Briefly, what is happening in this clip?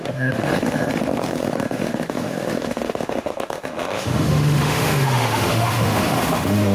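Rally cars at racing speed, one after another, each engine revving hard, rising in pitch and dropping back at every gear change.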